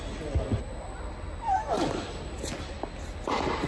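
Tennis ball impacts echoing in an indoor tennis hall: a few light bounces, a sharp hit at about two seconds with a short squeak just before it, and the loudest crack of racket on ball shortly before the end.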